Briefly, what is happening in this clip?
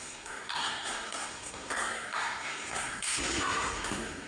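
Table tennis rally: a celluloid ball struck back and forth with rubber-faced bats and bouncing on a Stiga table, about half a dozen sharp clicks, each with a short echo.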